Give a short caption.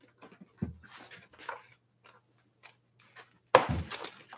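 Protective plastic packaging being pulled off an e-bike's frame, rustling and crinkling, with scattered knocks and clicks.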